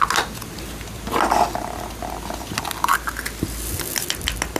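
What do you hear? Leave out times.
Close, irregular handling sounds from slime-making: a plastic spatula scraping in a glass baking dish, small plastic bottles being picked up and handled, and sprinkles and glitter beads shaken out to patter into the dish, with a few sharp clicks between.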